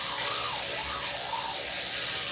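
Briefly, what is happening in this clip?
Electric toothbrush buzzing steadily while brushing teeth, the head running against the teeth inside the mouth.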